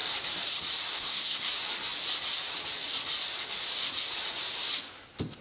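Sandpaper on a hand-held sanding pad rubbed briskly back and forth along a wooden rail: a steady scratchy hiss that pulses with each stroke, about two or three strokes a second, stopping about five seconds in.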